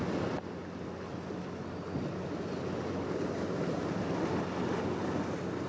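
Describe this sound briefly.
Wind blowing on the microphone over choppy river water, with waves washing and a low steady hum underneath.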